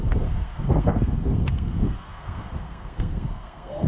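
Wind buffeting the microphone, with three sharp slaps of hands striking a beach volleyball, spaced about a second and a half apart as a rally gets going.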